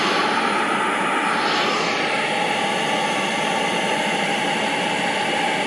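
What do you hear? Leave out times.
Ground Zero GZCF 6.5 SPL pro-audio coaxial speaker in its motorcycle fairing pod playing pink noise for a frequency-response test, steady and loud.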